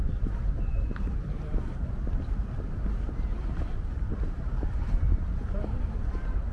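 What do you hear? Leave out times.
Outdoor ambience: distant, indistinct voices of passersby over a steady low rumble.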